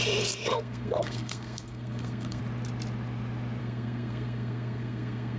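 A foil wrapper torn open and crinkled for about half a second, followed by a few light clicks and rustles of small plastic toy pieces being handled. After about two seconds only a steady low hum is left.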